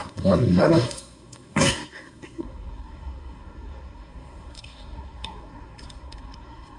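Black Labrador giving a drawn-out vocal sound in two parts, its pitch wavering, while begging for a biscuit held up to its face. About one and a half seconds in comes one sharp sound. After that there is only a low hum with a few faint clicks.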